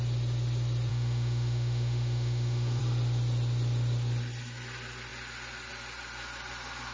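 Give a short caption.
2x72 belt grinder (Wilmont LB1000) running, with steel knife blades being ground against the abrasive belt.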